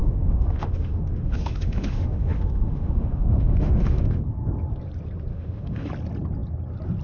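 Wind rumbling on the microphone over water lapping against the side of a boat, with a few brief slaps of water against the hull.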